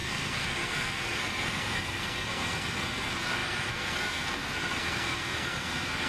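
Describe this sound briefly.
Loud, steady mechanical rumble and rush of a commercial fishing trawler's engines and deck machinery.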